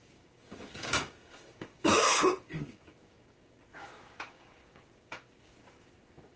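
A person coughs: a shorter cough about a second in, then a louder, harder one about two seconds in. Afterwards come a few faint clicks over the low hum of the spinning ceiling fan.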